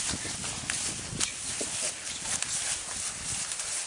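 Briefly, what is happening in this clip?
Several people's footsteps shuffling through dry leaf litter while they carry a heavy timber beam, with wind buffeting the microphone and a few short sharp clicks scattered through.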